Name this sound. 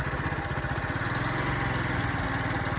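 vehicle engine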